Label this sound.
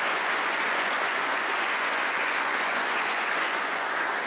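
audience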